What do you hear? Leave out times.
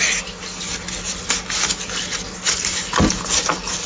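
Paper banknotes being counted and handled, an irregular rustling and flicking of bills, with crinkling from the binder's plastic sleeves.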